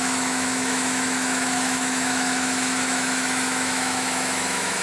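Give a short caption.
Air compressor running steadily with a constant hum, under the hiss of air from a gravity-feed paint spray gun spraying a wall.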